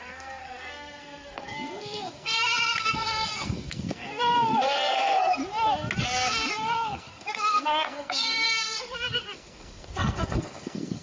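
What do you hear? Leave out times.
A flock of sheep bleating.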